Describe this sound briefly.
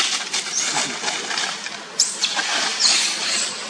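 Dry fallen leaves rustling and crunching in a series of short crackly bursts as macaques scamper over leaf litter.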